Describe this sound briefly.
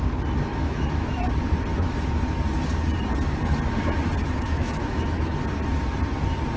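Hankyu 8000 series electric train running, heard from inside the passenger car: a steady, loud low rumble of wheels on rails with a steady whining tone over it.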